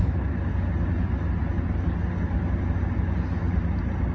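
Steady low drone of a MARC commuter train standing at the platform, its MP36 diesel locomotive running while stopped.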